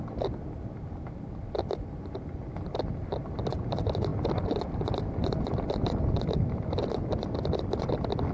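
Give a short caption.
Mountain bike riding down a leaf-covered dirt singletrack: tyres crunching over dry leaves and earth, with constant sharp rattling and knocking from the bike over bumps.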